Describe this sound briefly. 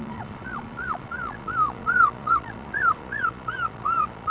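Young puppies whimpering and crying in short, high-pitched squeals.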